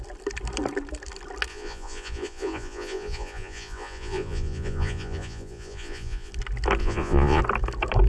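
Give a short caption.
Muffled water sounds picked up by a camera held underwater: a steady churning and bubbling.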